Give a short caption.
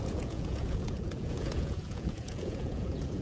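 A flock of feral pigeons cooing steadily as they feed, with many small clicks from beaks pecking seed off concrete.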